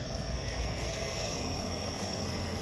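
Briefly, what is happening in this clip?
Dassault Rafale fighter jet's twin jet engines on landing approach: a loud jet roar with a high whine that falls slowly in pitch.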